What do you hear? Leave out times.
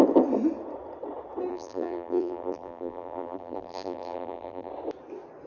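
Fetal Doppler on a pregnant woman's belly playing the baby's heartbeat.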